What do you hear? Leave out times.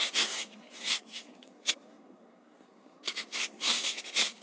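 Scratchy rubbing and scuffing handling noise on the rifle-mounted night-vision scope, picked up by its built-in microphone.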